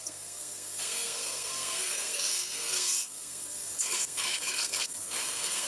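Ideal Power bench grinder running with a steady hum while forged steel hooks are pressed against its wheel, giving a rasping grind that swells and eases as the piece is moved: the steel is being sanded clean before finishing. A brief metal clatter comes just at the start.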